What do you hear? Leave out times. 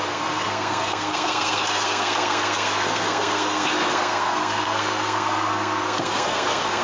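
Steady drone of a heavy machine's engine, with a constant low hum, and scattered knocks and clatter of concrete debris as a wrecking ball breaks up a concrete building.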